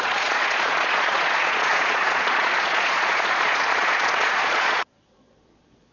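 Spectators clapping after a table tennis rally ends: steady applause that cuts off abruptly about four and a half seconds in, leaving near silence.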